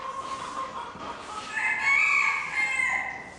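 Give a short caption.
Two loud rooster crows.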